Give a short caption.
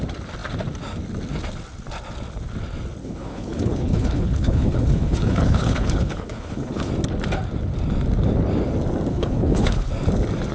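Nukeproof Mega 275 enduro mountain bike descending a dry dirt trail: tyres rolling over dirt and stones, with a constant patter of small knocks and rattles from the bike.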